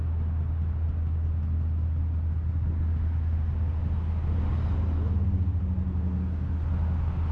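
Road traffic noise with a car passing by, swelling slightly around the middle, over a steady low hum.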